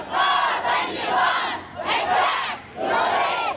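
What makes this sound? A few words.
crowd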